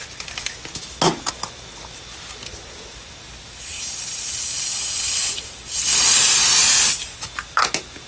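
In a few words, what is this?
aerosol spray can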